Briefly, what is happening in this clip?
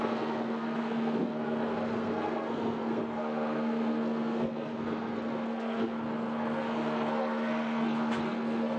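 Helicopter running steadily: a constant multi-tone engine and rotor hum, with wind buffeting the microphone.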